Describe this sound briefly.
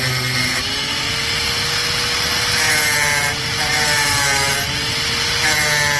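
Handheld power tool cutting holes, its motor whine sagging and recovering again and again as it bites into the material.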